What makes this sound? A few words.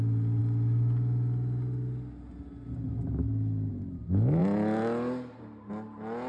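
car engine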